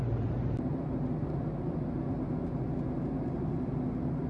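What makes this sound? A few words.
airliner cabin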